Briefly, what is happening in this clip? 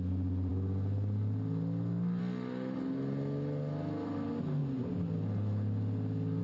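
BMW E46 M3's S54 straight-six running loud on a chassis dyno, heard at the tailpipes through Supersprint headers and muffler with the exhaust dump valve open. The revs climb and fall several times, holding steady for stretches in between.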